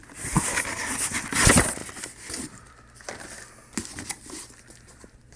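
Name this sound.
bubble wrap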